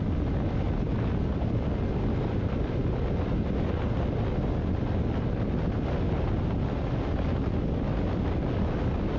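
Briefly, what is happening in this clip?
Wind buffeting the microphone of a Yamaha MT-07 motorcycle at a steady cruise, with the bike's 689 cc parallel-twin engine running underneath at an even pace.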